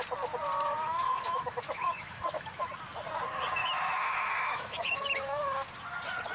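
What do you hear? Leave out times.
A flock of Black Australorp chickens clucking and calling throughout.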